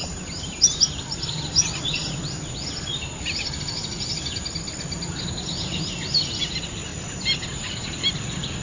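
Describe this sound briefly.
Several birds chirping and calling, with short rapid chirps and a few louder sharp calls scattered through, over a steady high-pitched insect drone.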